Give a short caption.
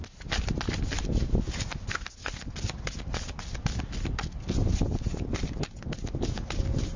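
A tarot deck being shuffled by hand: a continuous run of quick card clicks and riffles, with a low rumble underneath.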